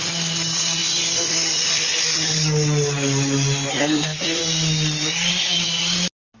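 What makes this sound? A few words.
power sander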